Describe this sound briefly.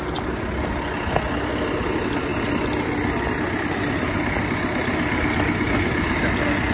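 Steady low rumble of a vehicle running, heard from inside, growing slightly louder.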